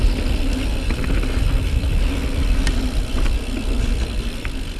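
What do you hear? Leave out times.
2018 Norco Range full-suspension mountain bike descending dirt singletrack.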